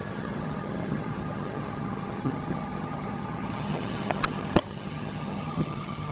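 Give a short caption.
Ford F-150 pickup's engine idling steadily.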